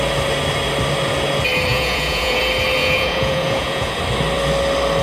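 Angle grinder running steadily with a constant motor whine, working on the steel tubing of a minibike frame; from about two to three seconds in the sound turns harsher and brighter as the disc bears on the metal.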